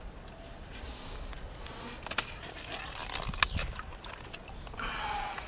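Rubber-band speargun being loaded: latex bands stretched back along the gun and hooked onto the shaft. A few sharp clicks, the loudest about three and a half seconds in as the band seats into the shaft notch.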